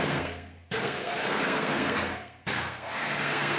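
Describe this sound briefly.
Electric pressure washer running: a steady motor hum under the hiss of the water jet spraying onto a washing machine's plastic tub.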